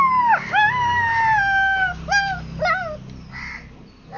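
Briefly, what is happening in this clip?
German shepherd puppy crying: a run of short whimpers, each rising and falling in pitch.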